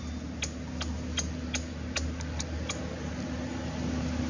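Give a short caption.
A steady low hum.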